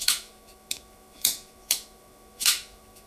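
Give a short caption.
About a dozen sharp clicks and snaps at irregular intervals from a Three Rivers Manufacturing folding knife's crossbar lock and thumb-stud blade, as it is worked open and closed while still stiff and breaking in.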